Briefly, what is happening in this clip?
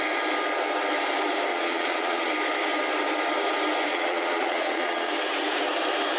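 Large military helicopter's turbine engines running while it sits on the ground before takeoff: a steady, unbroken whine over a dense rushing noise.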